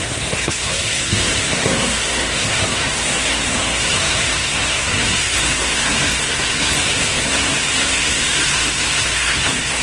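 Steady hiss of water spraying from a sprinkler jet, with faint voices in the background. A single sharp click about half a second in.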